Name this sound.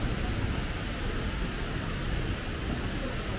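waterfall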